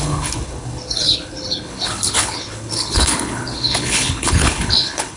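Budgerigars fluttering their wings in a wire cage: a few short, soft flurries and knocks, the loudest about three seconds in.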